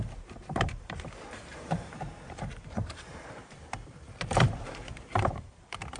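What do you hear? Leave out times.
Irregular clicks, taps and knocks of parts being handled and fitted on a VW Golf 7 steering wheel during reassembly.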